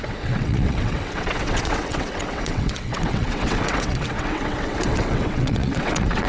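Mountain bike tyres rolling fast over loose gravel and packed dirt, with wind buffeting the microphone and scattered small clicks and rattles from stones and the bike. The rumble gets louder near the end.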